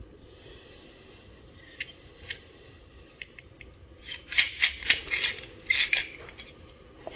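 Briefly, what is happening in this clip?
Small metal parts of an old block plane clicking and clinking against each other and the wooden bench as the plane is taken apart and handled.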